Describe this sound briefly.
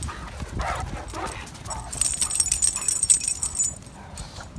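A Great Dane and a pug romping on gravel: paws scuffing and pounding the grit, with metal harness and collar tags jingling.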